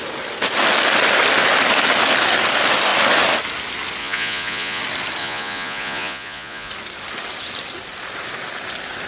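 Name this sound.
watering can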